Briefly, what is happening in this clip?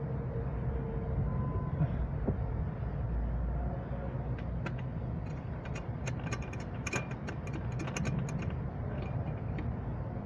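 Light metallic clicks and taps of hand work refitting a screw at a car's clutch pedal bracket under the dashboard, over a steady low rumble.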